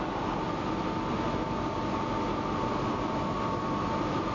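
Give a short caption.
Loud, steady mechanical running noise with a high, steady whine over a low drone.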